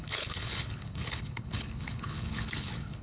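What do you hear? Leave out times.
A small clear plastic bag crinkling as gloved hands open it and take out the new O-rings, giving a few scattered sharp crackles over a faint low hum.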